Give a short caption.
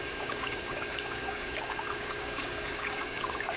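Miniature electric water pump running with a steady high whine of its small motor while water pours from its tube.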